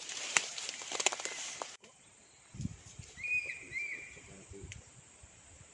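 Rustling handling noise with several sharp ticks for about two seconds, which cuts off abruptly. Then come a few low thuds, and a bird gives two short arched chirps, rising and falling, in the middle.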